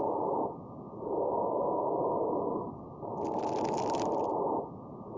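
Auscultated lung sounds with fine crackles (rales): breaths swelling and fading in repeated phases, with brief high-pitched popping near the end of inspiration. Fine crackles are the sign of collapsed small airways and alveoli snapping open as air is drawn in.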